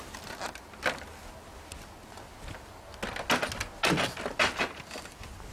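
A ladder being moved and set in place: scattered knocks and clatter, loudest in a cluster of three or four sharp knocks between about three and four and a half seconds in.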